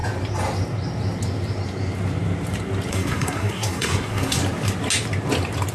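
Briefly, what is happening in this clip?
Water splashing in a steel bowl as peeled bitter gourd pieces are dropped in and rubbed clean by hand.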